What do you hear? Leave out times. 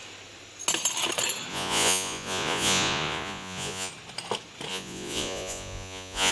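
Metal machine parts and hand tools clinking, rattling and knocking in a run of irregular clicks during hands-on machine adjustment.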